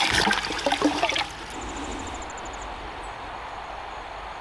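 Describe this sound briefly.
Water from a garden hose pouring into a plastic five-gallon bucket.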